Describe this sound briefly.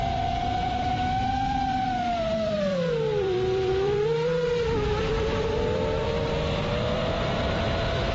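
Quadcopter's brushless motors and 4-inch three-blade props whining steadily in flight.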